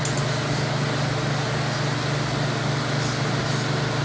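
Steady low mechanical hum of room background noise, with two quick faint clicks close together just after the start.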